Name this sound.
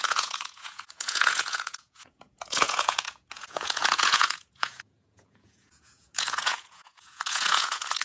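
dried slime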